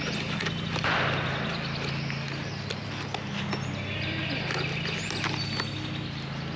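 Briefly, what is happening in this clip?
Light clicks and taps of hands fitting plastic parts and speaker wire into a motorcycle helmet's liner, over a steady low hum and outdoor background, with a couple of short rising whistles.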